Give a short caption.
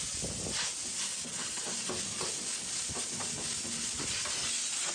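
Compressed air hissing from a hand-held air-line gun in long, steady blasts.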